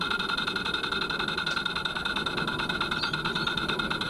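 Model vertical steam mill engine, 28 mm bore and 30 mm stroke, running on steam with its exhaust led through an experimental choof valve, giving a rapid, even choofing beat.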